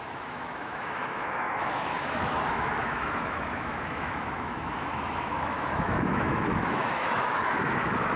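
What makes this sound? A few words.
diesel locomotive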